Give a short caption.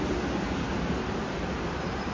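Berlin U-Bahn small-profile train running past along the platform and out of the station, with a steady rumble of wheels on rails.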